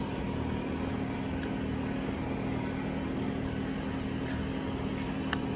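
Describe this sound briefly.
Steady low mechanical hum from a running motor, with occasional light clicks and rustles of bags being handled.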